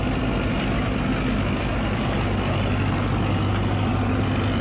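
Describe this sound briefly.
An engine idling steadily: a constant low drone that does not change in pitch.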